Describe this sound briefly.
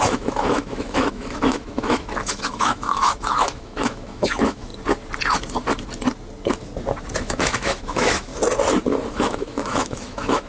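Close-up biting and crunching of frozen ice glazed with passion fruit pulp.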